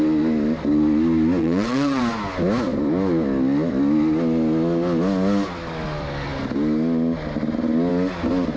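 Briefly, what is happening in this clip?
Enduro motorcycle engine revving up and down continually as the throttle is opened and closed over rough trail. Occasional brief knocks and clatter from the bike running over the ground.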